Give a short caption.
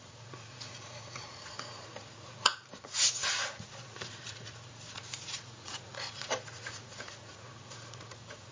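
Stylus scraping through cardstock along a groove of a plastic scoring board, with the paper slid and tapped into place between strokes.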